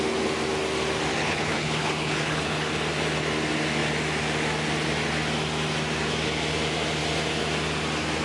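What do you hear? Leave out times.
A light aircraft's engine and propeller running steadily in cruise, heard inside the cabin as an even drone of several low tones over a constant rush of air.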